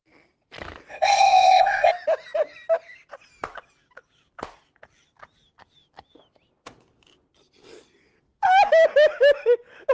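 A man laughing loudly: a long high whoop followed by a few quick "ha" bursts, then, about eight and a half seconds in, a long run of rapid "ha-ha-ha" bursts that falls in pitch. Scattered light clicks come between the two laughs.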